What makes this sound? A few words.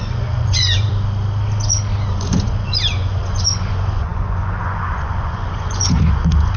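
birds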